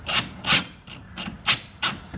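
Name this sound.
battery terminal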